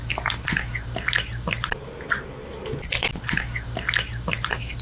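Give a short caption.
A kitten lapping broth from a glass bowl: rapid, wet tongue clicks.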